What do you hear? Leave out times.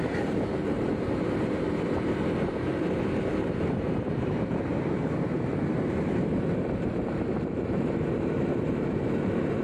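Motorcycle engine running steadily under way, mixed with rushing wind and road noise.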